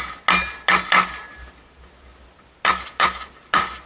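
Shotgun fired in rapid strings: four shots within about a second, a pause, then three more and another right at the end. Each sharp report trails a short metallic ring.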